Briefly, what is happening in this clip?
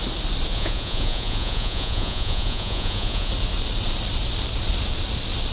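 Steady, high-pitched chorus of insects buzzing without a break, with a low rumble underneath.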